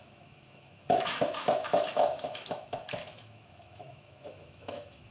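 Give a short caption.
Kitchen handling sounds.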